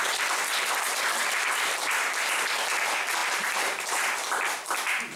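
Audience applauding, starting up loudly and dying away near the end.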